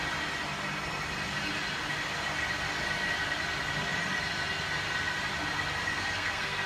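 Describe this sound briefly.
RX-30L lab vacuum homogenizer mixer running: a steady motor hum with a thin high whine over a hiss, holding even throughout.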